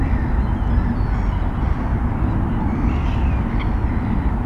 Thamesmead, UK - Southmere 3
Recorded with a stereo pair of DPA 4060s and a Marantz PMD661.
London, UK, 11 February 2017, ~15:00